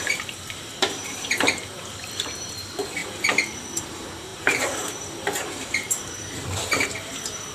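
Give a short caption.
A spatula stirring potato chunks in a watery curry gravy, knocking and scraping against the pan in light, irregular clicks, with wet sloshing.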